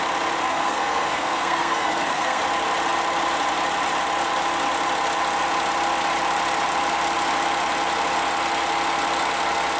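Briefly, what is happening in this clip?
KiHa 40 diesel railcar rolling in over the rails with a few wheel clicks.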